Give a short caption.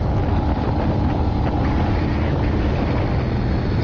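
Cruiser motorcycle engine running under way, with wind buffeting the microphone.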